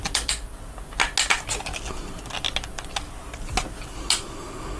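A handful of sharp plastic clicks and taps from a gamepad-style RC car remote control being handled and its buttons pressed while switching it on.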